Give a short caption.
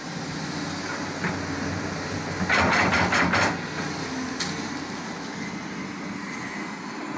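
Crawler excavator's diesel engine running steadily while its steel bucket digs a septic tank pit.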